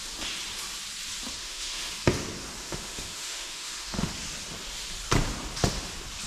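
Footsteps on rocky ground, a few irregular steps over a steady hiss.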